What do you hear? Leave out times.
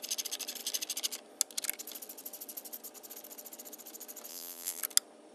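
Socket ratchet on a long extension clicking in short spells, with metal tools scraping, while bolts are worked at the back of a V8's intake manifold. A steady low hum runs underneath.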